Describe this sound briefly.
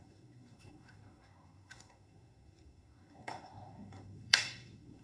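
Small metal spanners clicking and tapping against the carburettor and throttle-cable fitting of a brush cutter engine, in irregular sharp clicks with a few louder clinks.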